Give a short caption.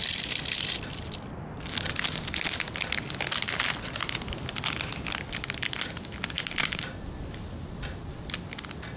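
Foil wrapping crinkling and rustling as hands unfold a small gift packet.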